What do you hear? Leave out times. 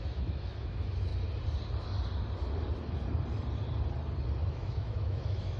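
Jet engines of a Boeing 777-200ER on approach, a steady low rumble with a fainter hiss above it.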